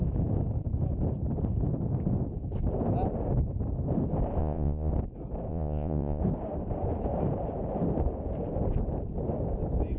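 Wind buffeting the microphone, a loud, dense rumble, with the crunch of boots stepping on a gravel road.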